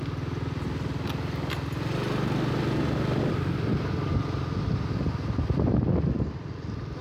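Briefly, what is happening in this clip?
A road vehicle's engine running at a steady pitch while on the move, over a steady rush of road and wind noise. Wind buffets the microphone in two gusts.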